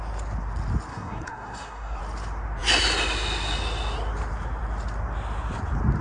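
Wind buffeting the microphone with a steady low rumble. About two and a half seconds in there is a short, loud breath through the nose.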